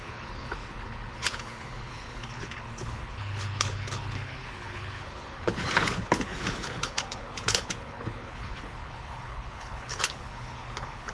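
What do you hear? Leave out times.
Irregular clicks, clatter and small metal rattles as battery terminal studs and their hardware are handled and fitted into a plastic battery case's lid, over a steady low hum.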